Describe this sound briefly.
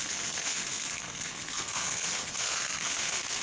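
Plastic packaging crinkling and rustling as a wrapped item is cut and pulled open.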